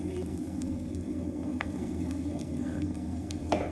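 Chopped onion sizzling steadily in hot oil in a nonstick frying pan, stirred and scraped with a slotted wooden spatula. Near the end a sudden louder burst as dried shrimp is tipped into the pan.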